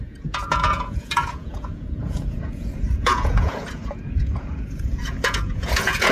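Hard items clinking and clattering as they are handled: a string of separate knocks, each with a short ringing, the loudest cluster about six seconds in.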